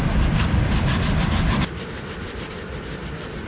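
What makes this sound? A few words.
rag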